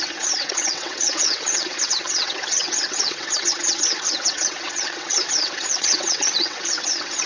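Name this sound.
songbird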